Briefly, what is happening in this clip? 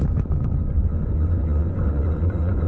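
Mountain bike rolling down a paved road, heard on the rider's action camera as a steady low rumble of wind on the microphone and tyre noise.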